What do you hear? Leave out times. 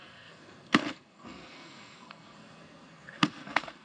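Halved mud crabs being whacked to knock the guts out.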